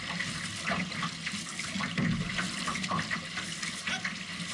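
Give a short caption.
Water splashing and rushing along an outrigger canoe's hull and float while the crew paddles.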